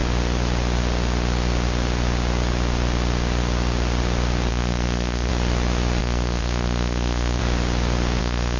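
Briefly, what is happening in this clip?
A steady low hum with many overtones under a constant layer of static hiss.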